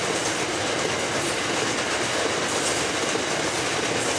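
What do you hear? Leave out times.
Loaded iron ore hopper wagons rolling past close by. The steel wheels keep up a steady rumble on the rail, with irregular clicks as the wheels pass over the rail joints.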